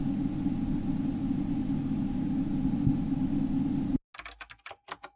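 Steady low rumbling background noise with a faint hum, cutting off abruptly about three-quarters of the way in; a short run of clicks follows, then silence.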